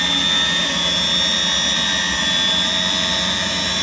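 Eberspacher D9W diesel water heater's combustion air fan running flat out with a steady high whine. The fuel has been cut off after a fault shutdown, and the fan runs on to cool the burner and prevent an overheat.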